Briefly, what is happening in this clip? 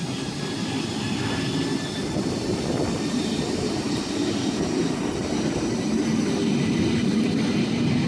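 Sydney S-set double-deck electric train (the heritage set S54) pulling into the platform and sliding past: wheel and running noise that grows steadily louder as the corrugated stainless carriages pass close, with a faint motor whine gliding upward in pitch.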